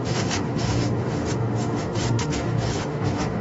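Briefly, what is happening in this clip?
A detangling hairbrush dragged through wet hair: a faint rasping rub with each stroke, repeated many times in quick, irregular succession.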